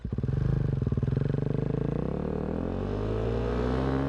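Snow bike's motorcycle engine running under load, coming in abruptly just after the start with a fast, even pulse, then its pitch climbing steadily through the second half as it accelerates.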